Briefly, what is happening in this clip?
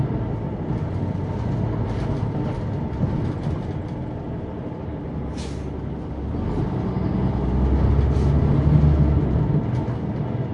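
Interior sound from the rear of a Neoplan AN459 articulated transit bus under way.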